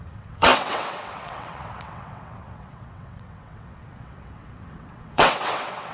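Two shots from a custom Glock 19 9mm pistol, about five seconds apart, each dying away in a trailing echo.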